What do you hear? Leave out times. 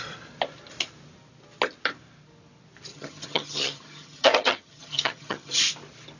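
Steel-framed folding camp stool clicking and creaking under the weight of a seated adult of about 180 lb, with a few brushing rustles as he shifts on the fabric seat. The short clicks come at irregular moments.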